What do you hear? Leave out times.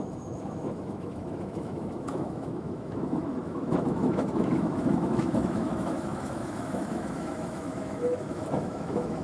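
Melbourne W6-class tram rolling along the track, its wheels rumbling with repeated clicks and clacks.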